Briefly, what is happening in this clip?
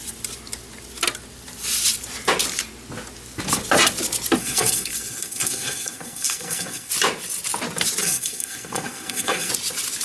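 Irregular light clicks, taps and rattles of gloved hands working a hose and its fittings loose on a Mercedes Sprinter engine.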